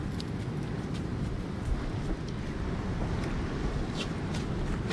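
Strong wind buffeting the microphone in a steady low rumble, with surf from a rough sea mixed in. A few faint sharp clicks sound over it.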